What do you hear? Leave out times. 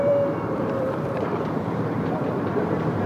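Boat outboard motors running steadily, with indistinct voices of people nearby.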